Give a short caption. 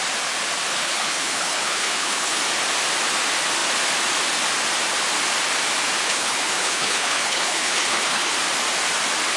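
Steady rush of a multi-tiered waterfall about 20 m high, water crashing down over rock into its plunge pool.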